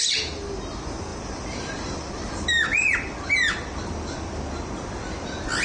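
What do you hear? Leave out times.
Pet cockatiels calling: a string of short squawks and chirps with pauses between them.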